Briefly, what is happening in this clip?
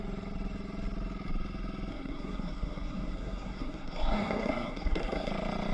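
Enduro motorcycle engine being ridden, revving up and easing off again and again.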